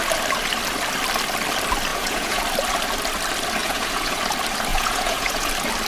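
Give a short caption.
Small tabletop cement waterfall fountain running: thin streams of water trickle and splash steadily from its little pipes into the pots and basin below.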